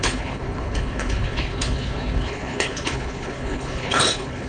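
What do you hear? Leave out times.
Sharp clicks and light clatter of plastic Gunpla model-kit parts: runners being handled and parts snipped off them with hobby nippers. There are about a dozen separate clicks.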